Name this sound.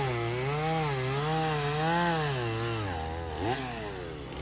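tractor, chainsaw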